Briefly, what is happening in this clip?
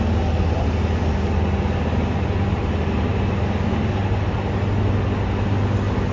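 Industrial plastic sheet shredder, driven by a Crompton electric motor through a helical gearbox, running with a steady hum.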